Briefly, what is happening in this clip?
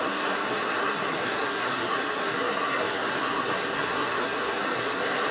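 Handheld hot-air soldering gun running steadily while heating solder joints to desolder MOSFETs from a circuit board: an even hiss of blowing air with a steady whine.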